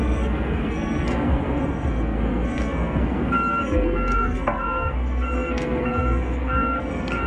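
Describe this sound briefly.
Heavy road-construction machinery running: the diesel engines of road rollers and a motor grader rumble, with reversing alarms beeping in steady repeating patterns.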